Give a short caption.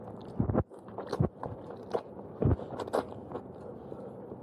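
Close-up eating of fried udon noodles with chopsticks: steady chewing with many small wet mouth clicks.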